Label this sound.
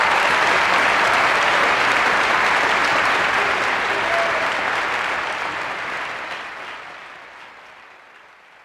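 audience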